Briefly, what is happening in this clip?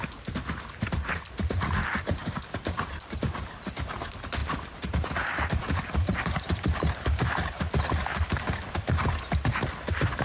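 Horse's hooves striking sandy arena footing at the trot, a steady rhythm of soft thuds.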